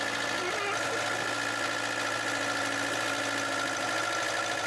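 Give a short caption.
Diesel engine of an Airman 30 mini excavator running steadily while its boom and bucket work, with a few brief knocks as the bucket tears into the weeds.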